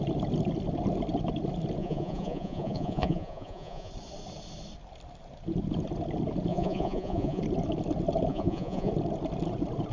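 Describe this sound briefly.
Lava fountaining and flowing through burning forest: a steady, rumbling, noisy roar.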